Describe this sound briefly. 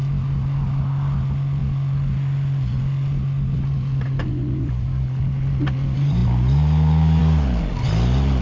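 Small skid-steer loader's engine running steadily while the machine drives, with some clattering.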